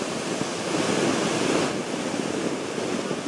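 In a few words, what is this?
surf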